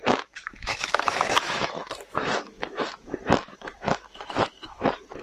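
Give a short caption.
Close-miked biting and chewing of frost-coated ice chunks: a continuous run of crisp, irregular crunches, with louder bites now and then.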